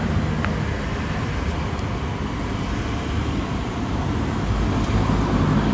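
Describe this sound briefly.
Steady low background rumble.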